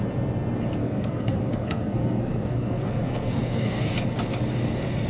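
Laboratory vacuum pump running steadily with a low hum, holding a vacuum in the bell jar, with a few faint clicks as a hand handles the fitting at the jar's base.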